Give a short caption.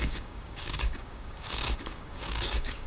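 Japanese carving knife (kogatana) paring paulownia wood, cutting along the grain to shave down a chamfered corner.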